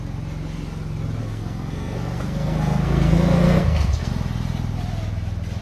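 An engine running steadily with a low hum, swelling louder for about a second and a half around the middle and then settling back.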